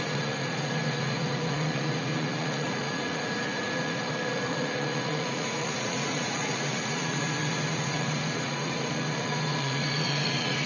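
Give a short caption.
Steady machinery hum with several steady tones.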